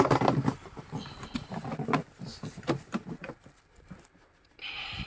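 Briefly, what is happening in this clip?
Hands handling a plastic ice-box cooler and fitting its lid: a series of light taps and knocks on hollow plastic.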